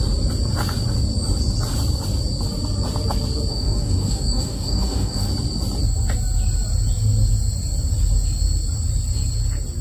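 Insects calling in a steady, unbroken high-pitched drone, over a low steady rumble.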